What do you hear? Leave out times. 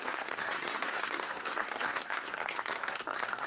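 Audience applauding steadily: many hands clapping at once.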